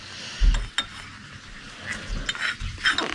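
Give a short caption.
Steel collet and collet holder clinking and tapping together as the collet is fitted into the holder and the parts are set on the lathe carriage.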